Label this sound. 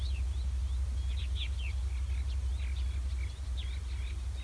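crow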